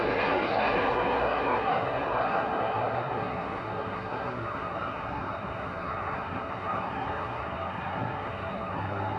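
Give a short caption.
Airbus A320-214's CFM56 turbofan engines on a landing approach, passing the listener.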